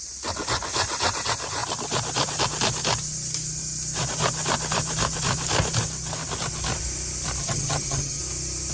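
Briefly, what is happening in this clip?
Onion being grated on a stainless-steel box grater.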